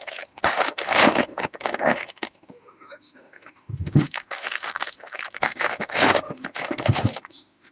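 Baseball card pack wrappers being torn open and crumpled by hand: two bouts of crinkling and tearing, each a few seconds long, with a short pause between.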